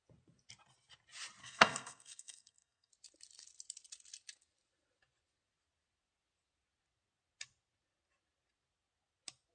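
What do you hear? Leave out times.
Handling noises.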